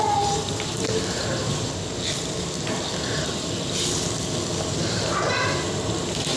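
Tofu pieces being dropped by hand into coconut-milk gulai sauce in an aluminium wok: soft splashes and a few small sharp clicks over a faint steady hiss.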